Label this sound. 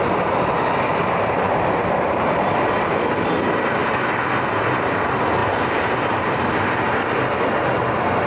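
jet engine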